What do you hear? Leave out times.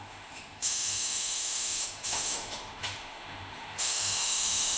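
Electric tattoo machine running in stretches.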